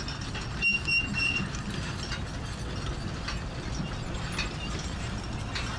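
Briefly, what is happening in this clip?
Manure spreader running: a steady low rumble under an irregular mechanical clatter.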